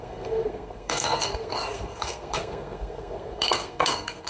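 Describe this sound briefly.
A spoon clinks and scrapes against a bowl and the rim of an aluminium cooking pot as yogurt is scooped out and dotted over the rice. There are a few scattered knocks.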